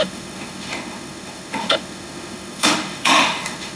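Metal parts of a multi-point door lock mechanism clicking as they are handled and fitted: a few faint ticks, then two sharp clacks about a second before the end as the lock's cover is seated.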